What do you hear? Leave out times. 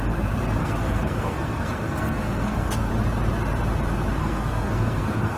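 AKD3000D12 auto-pointing satellite dish's positioner motors running steadily as the dish sweeps round searching for the satellite.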